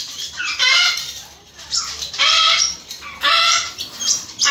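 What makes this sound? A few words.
parrot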